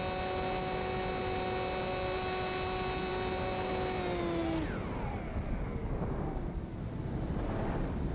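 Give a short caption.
Electric motor and propeller of a Sky Eye RC FPV plane, heard from its onboard camera, whining at a steady high pitch under constant throttle.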